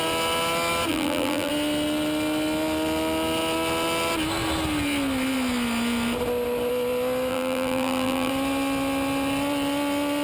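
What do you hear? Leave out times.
A 1970 Chevron B17's 1000cc Formula 3 "screamer" engine, heard from the cockpit at racing speed.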